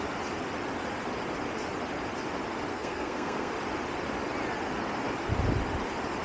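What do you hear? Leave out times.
Steady rush of fast-flowing creek water in a rocky canyon, with a few low wind bumps on the microphone.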